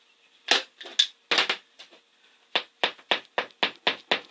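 A hand staple gun fires a few sharp shots into vinyl over a seat, then a hammer taps quickly, about nine light taps at some five a second, driving the staples down.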